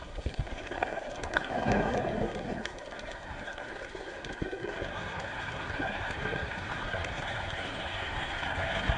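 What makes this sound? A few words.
water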